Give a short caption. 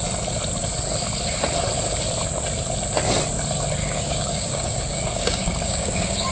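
Egg curry simmering in a large cooking pot, a steady soft bubbling hiss, with a constant high-pitched whine above it.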